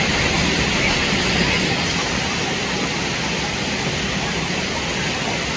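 Shallow stream running over rocks, a steady, even rush of water.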